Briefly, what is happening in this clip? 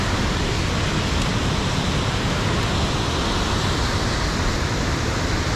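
Loud, steady rush of whitewater from a mountain stream swollen by rain into a torrent.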